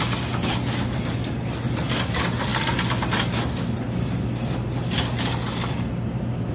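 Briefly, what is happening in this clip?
AFX GT40 HO-scale slot car running laps on a plastic slot-car track.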